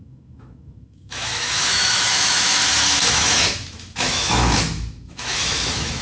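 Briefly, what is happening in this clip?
Cordless screwdriver driving self-tapping screws into a stretch-ceiling profile overhead.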